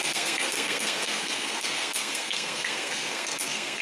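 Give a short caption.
Fenugreek seeds sizzling in hot oil in a clay pot as they are tempered.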